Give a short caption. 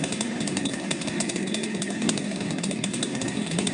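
Husqvarna 372XP X-Torq chainsaw with a big-bore Hutzl top end, a single-cylinder two-stroke, held at wide-open throttle with no load at about 12,900 rpm. The pitch stays steady throughout, the top speed it is tuned to.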